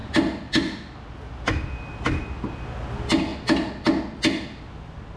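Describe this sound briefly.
Dead-blow rubber mallet striking a steel mounting bolt, driving it through the front differential mount.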